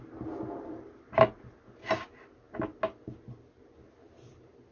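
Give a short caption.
Silicone spatula stirring and scraping flour and cocoa into butter in a glass mixing bowl: irregular soft taps and scrapes against the glass.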